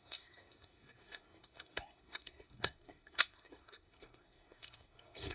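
A person chewing a mouthful of kebab wrap close to the microphone: irregular soft wet mouth clicks and smacks, with a sharper click about halfway through.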